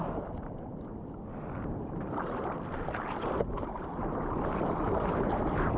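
Water sloshing and splashing around a surfboard close to a board-level GoPro as the surfer paddles, with a constant rush of water; it grows louder over the last couple of seconds as the paddling picks up into a wave.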